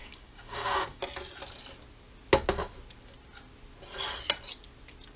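A metal spoon scraping in a skillet of sauce and clinking against the pan and a plate as chicken pieces are lifted out, with a few sharp clinks, the loudest about two seconds in.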